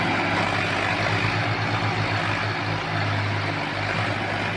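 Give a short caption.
Diesel engines of two Sonalika tractors chained together in a pull, running steadily with a low pulsing note.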